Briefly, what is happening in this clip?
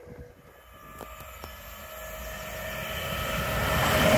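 Stadler FLIRT multiple-unit train approaching on an electrified main line.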